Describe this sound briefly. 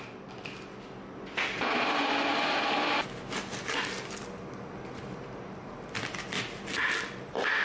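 Kitchen food preparation.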